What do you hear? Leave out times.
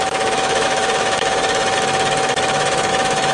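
Cine film projector running: a steady mechanical whir with one constant tone over it.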